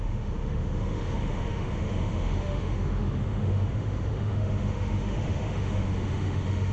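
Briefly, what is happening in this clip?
A medium-duty wrecker's engine running under load as the truck drives slowly along a dirt track, pulling a heavily loaded work truck behind it, heard from inside the cab. The sound stays steady, with a faint tone that drifts up and down.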